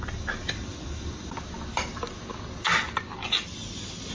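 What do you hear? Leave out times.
Sharp clicks and taps of opened tin cans being handled and food cartons being snipped open with scissors.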